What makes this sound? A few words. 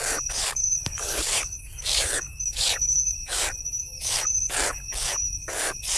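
owl chick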